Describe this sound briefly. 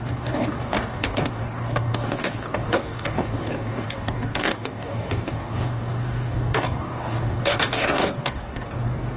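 Thin stainless-steel panels and wire grill of a folding portable barbecue clinking and clattering as they are unfolded and slotted together: scattered sharp clicks.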